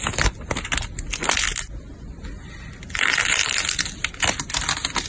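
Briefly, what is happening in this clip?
Cake-pop-shaped slime with sprinkles, squeezed and pressed between fingers and long nails, giving irregular bursts of crackling and crinkling.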